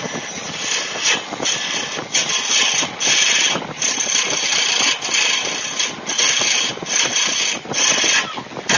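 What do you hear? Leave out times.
A turning tool cutting into a spinning wood blank on a lathe: a rough scraping hiss as shavings come off in uneven, rapidly repeated passes, over the running lathe.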